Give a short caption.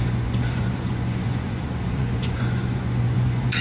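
Metal spoon and fork clinking and scraping against a ceramic plate a few times.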